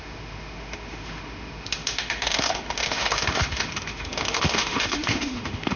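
Rapid clicking and crinkling of plastic food packaging being handled. It starts about two seconds in and goes on in quick irregular clicks.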